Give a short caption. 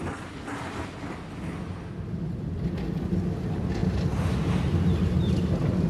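TFS tram passing on its rails.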